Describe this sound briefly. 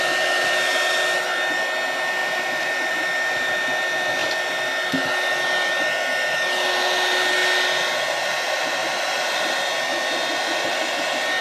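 Hot-air blower running steadily with a constant whine, shrinking black PVC heat-shrink wrap onto a battery pack.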